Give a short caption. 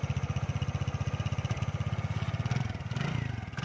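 A modern Lambretta automatic scooter's fuel-injected single-cylinder engine idles with a steady pulsing exhaust note just after starting.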